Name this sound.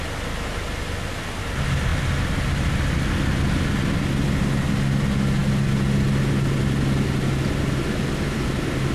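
engine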